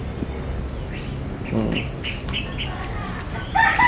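Crickets chirring steadily and high-pitched. Near the end a rooster starts a long crow, the loudest sound here.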